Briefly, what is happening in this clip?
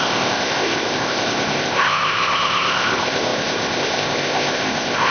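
Waterfall rushing steadily.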